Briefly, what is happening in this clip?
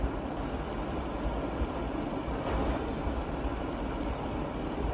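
A chef's knife cutting a raw potato on a plastic cutting board, giving a few soft knocks now and then, over a steady low rumble of background noise.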